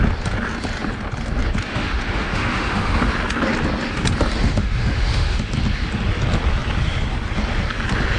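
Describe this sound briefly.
Mountain bike rolling over rocky dirt singletrack: tyres crunching and the bike rattling and knocking over rocks.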